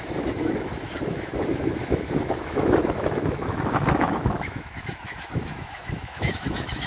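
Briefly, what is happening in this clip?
A flock of gulls calling in scattered short cries around the camera, with wind gusting on the microphone.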